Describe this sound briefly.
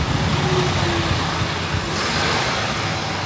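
Diesel engine of a Mercedes-Benz coach pulling away from a bus stop and driving off, a steady low engine note with road and tyre noise.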